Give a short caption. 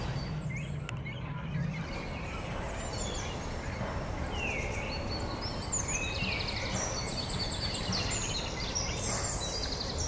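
Young cormorants in a nesting colony begging with a continuous chatter of high, squeaky calls.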